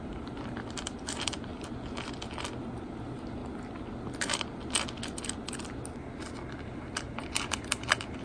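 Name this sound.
cat eating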